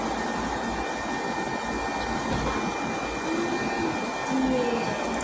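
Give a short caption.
Steady fan-like rushing background noise.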